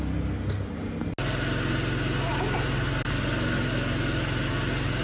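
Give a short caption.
A steady low mechanical hum with faint voices in the background.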